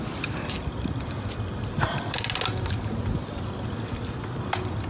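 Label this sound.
BB gun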